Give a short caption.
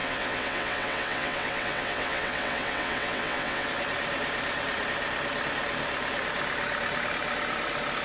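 Band sawmill running with a continuous, steady mechanical noise.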